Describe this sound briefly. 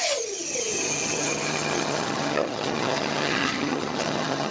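Electric angle grinder with a cutoff wheel cutting through a fiberglass boat seat base, a steady gritty cutting noise.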